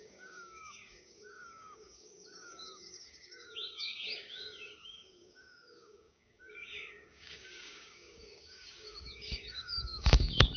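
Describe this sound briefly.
Birds singing.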